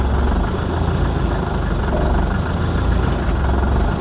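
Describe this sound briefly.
Mercedes-Benz Unimog engine running steadily, heard from inside its cab as the truck crawls over a rough, rocky track.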